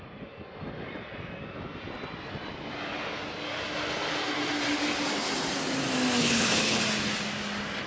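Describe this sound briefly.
Antonov An-225 Mriya's six turbofan engines passing low overhead on landing approach.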